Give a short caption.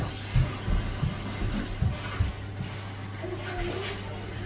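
A cardboard ice-cream tub being handled and turned in the hands: irregular knocks, taps and scrapes of fingers on the container, over a steady low hum.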